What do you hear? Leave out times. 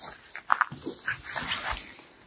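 Rustling and crinkling as the wrapped root ball of a fruit tree sapling is handled.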